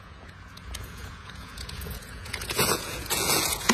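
Paper food bags rustling and crackling twice near the end as rubbish is pushed through the swing flap of a litter bin, over a low steady rumble.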